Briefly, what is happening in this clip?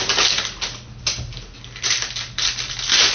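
Trading-card pack wrappers crinkling and cards being slid and flipped one over another in gloved hands: a long run of short, crisp rustles in clusters with brief pauses between.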